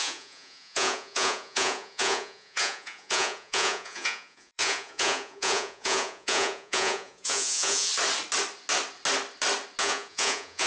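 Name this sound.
hammer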